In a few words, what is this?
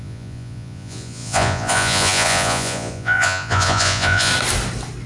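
clicking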